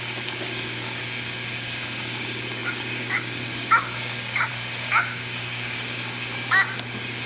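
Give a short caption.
A steady low hum throughout.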